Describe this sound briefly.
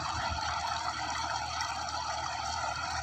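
New Holland 3630 tractor working a rotavator through a flooded paddy field.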